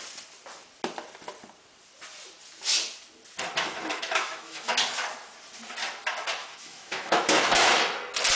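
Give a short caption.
Close, irregular rustling, crackling and clicking of things being handled.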